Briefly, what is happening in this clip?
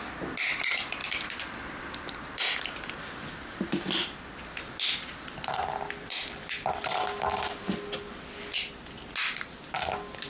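A bar of dark chocolate being snapped into small pieces by hand: a long run of sharp, irregular snaps, with small clinks as the pieces drop into a glass bowl.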